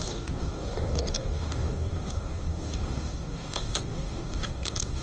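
A few short, sharp clicks from handling a fishing rod and reel, the loudest about three and a half seconds in, over a faint low background hum.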